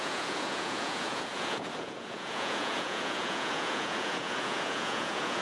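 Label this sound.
waterfall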